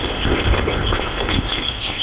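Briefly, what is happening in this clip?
Footsteps pushing through grass, ferns and fallen sticks.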